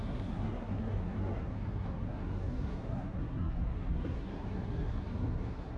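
Steady wind and water noise on an open boat, with a low, even hum from the boat's motor running underneath.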